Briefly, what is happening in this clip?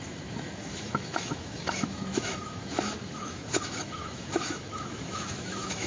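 Kitchen knife slicing through a tomato and tapping down on a wooden cutting board.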